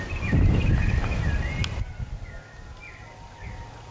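Small birds chirping repeatedly in short, pitch-bending calls, over a low rumble with a sharp thump about half a second in. The rumble drops away about halfway through, leaving fainter chirps.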